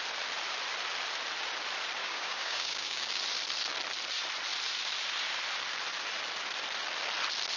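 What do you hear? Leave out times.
Wind rushing over a motorcycle-mounted camera's microphone at highway speed.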